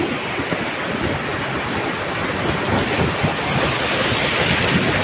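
Sea surf breaking offshore and washing in foam around rocks at the water's edge: a steady rush of water noise that swells slightly near the end.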